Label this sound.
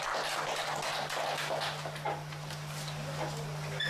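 applause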